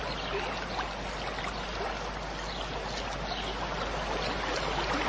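Water from a two-tier solar birdbath fountain: a steady splashing and trickling as water spouts from the top and falls into the bowls.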